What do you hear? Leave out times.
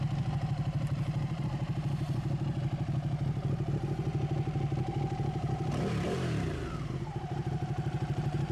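Ducati 959 Panigale's Superquadro V-twin approaching and slowing, its engine note dropping in steps as it comes off the throttle and changes down.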